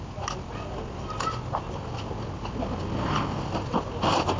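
Corrugated plastic cable conduit being handled and pushed into place: scattered light clicks, rattles and rustles, a few at a time.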